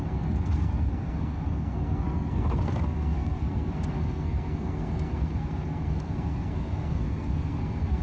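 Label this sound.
truck engine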